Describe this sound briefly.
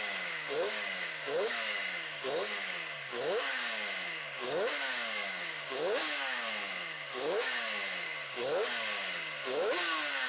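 Yamaha TZ two-stroke racing engine running on its first run-up after a rebuild.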